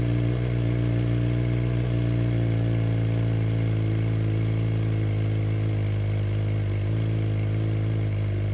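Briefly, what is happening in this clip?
A 2015 Suzuki GSX-R 600 inline-four, breathing through an M4 GP shorty exhaust with its baffle fitted, idling steadily.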